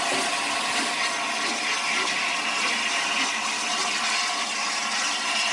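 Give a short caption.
Steam hissing steadily from the Peppercorn A1 Pacific steam locomotive 60163 Tornado, a continuous loud hiss with a faint steady tone running through it.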